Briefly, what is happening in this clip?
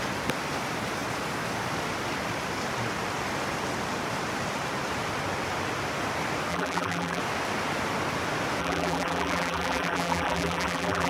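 Heavy rain with water pouring off a roof gutter in a stream onto the ground, a steady rushing hiss. The gutter is overflowing, and the owner thinks it is leaking.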